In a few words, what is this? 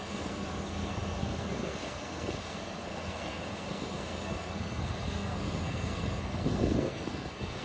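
combine harvester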